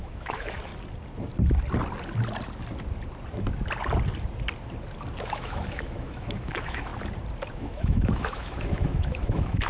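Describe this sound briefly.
Kayak paddling on calm water: paddle blades dipping and dripping, with a few sudden loud thumps carried through the plastic hull.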